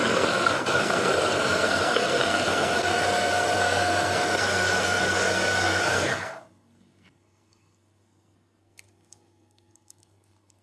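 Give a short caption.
Braun hand blender driving its chopper bowl attachment, running steadily as it purées tomatoes, cucumber, onion and peppers into ezme.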